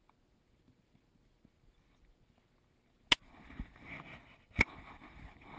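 A wolf-dog nosing at a camera on a hay bale: faint at first, then about halfway through two sharp knocks a second and a half apart as its muzzle bumps the camera, with rubbing and rustling against the microphone between and after.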